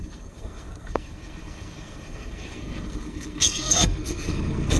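Baitcasting reel working against a hooked fish: a thin steady whir from about three seconds in, with a few short, sharp bursts near the end.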